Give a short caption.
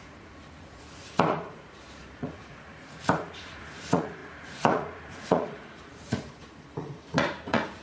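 Large knife cutting watermelon on a wooden cutting board: irregular knocks of the blade striking the board, some in quick runs.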